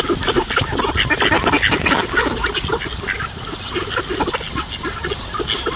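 A large flock of mallards quacking and chattering as they feed on the ground, many short calls overlapping, busiest in the first half and thinning out toward the end.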